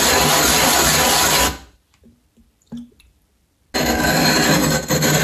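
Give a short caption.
Cut rim of a glass wine bottle being ground smooth on wet sandpaper, a steady gritty rasping as it is rubbed in circles.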